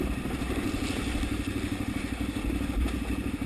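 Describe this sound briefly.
KTM 990 Adventure's V-twin engine running at low, steady revs as the loaded bike creeps down a steep rocky trail.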